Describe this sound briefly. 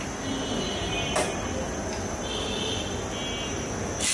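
Soybean oil and ghee heating in a pan on a gas stove, sizzling with a steady hiss and scattered sharp crackles.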